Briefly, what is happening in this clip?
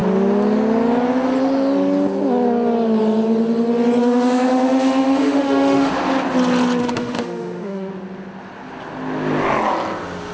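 BMW M5 E60's V10 engine revving hard: first a pull with the pitch climbing and dropping at a gear change.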